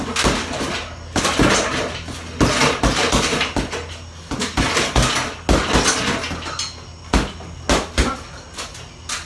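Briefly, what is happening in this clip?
Boxing-gloved punches landing on a hanging heavy bag in quick flurries of several blows each, with short pauses between the combinations.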